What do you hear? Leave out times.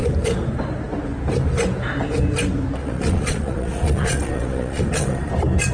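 Cleaver chopping pork stomach on a thick plastic cutting board.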